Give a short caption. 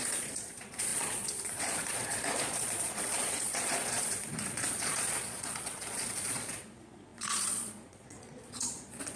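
A plastic potato-chip packet crinkling and rustling as it is torn open and handled.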